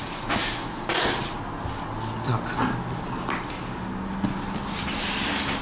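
Hands kneading risen yeast dough on a floured countertop: soft pats and knocks, with one sharp slap about a second in.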